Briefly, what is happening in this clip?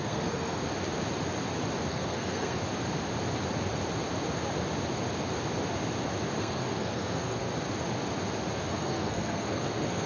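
Large waterfall plunging into a gorge: a steady, unbroken rush of falling water.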